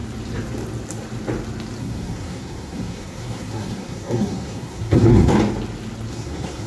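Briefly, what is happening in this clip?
Onion, peppers, scallion and garlic sautéing in butter in a pot: a steady low sizzle, with a few brief clatters of a utensil or pot.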